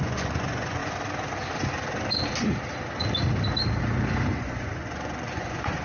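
Diesel engine of a small dump truck running as the truck pulls forward off a freshly dumped pile of stones, with a few brief high squeaks about halfway through.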